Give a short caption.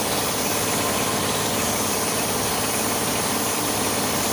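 Compressed-air spray gun hissing steadily over the continuous hum of an air compressor.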